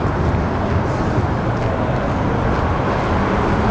Rijeka, Croatia - Intro Outro 2017 Walking
Walking before...2017